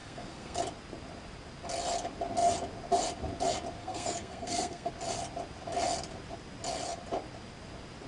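Quarter-inch socket wrench backing a screw out of a sheet-metal air-handler access panel: about ten short rasping strokes, roughly two a second, that stop about seven seconds in.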